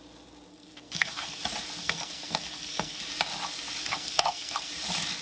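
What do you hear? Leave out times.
Tomato and scrambled egg sizzling in a nonstick frying pan while a wooden spoon stirs and taps against the pan, in two spells.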